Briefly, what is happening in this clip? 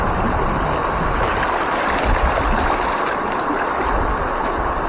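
River water rushing steadily through shallow rapids, with gusts of wind buffeting the microphone.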